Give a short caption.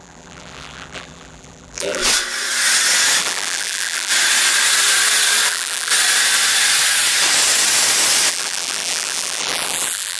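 Chauvet Hurricane 1600 fog machine blasting fog, with a loud hiss of fog jetting from its nozzle.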